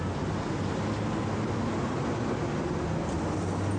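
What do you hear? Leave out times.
Steady city street traffic.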